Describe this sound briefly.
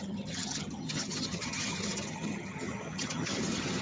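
Disposable plastic gloves crinkling and rustling as hands pull the hulls off strawberries, with many small irregular clicks and crackles. A steady low hum runs underneath.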